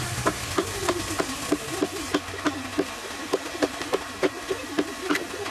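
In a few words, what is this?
wood chopping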